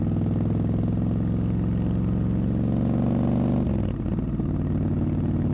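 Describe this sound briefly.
Triumph Scrambler 1200 XC's 1200 cc parallel-twin engine on the move.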